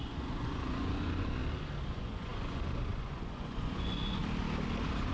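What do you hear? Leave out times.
Riding a motorcycle through city traffic: a steady rumble of engine and road noise, with wind on the microphone and other vehicles passing.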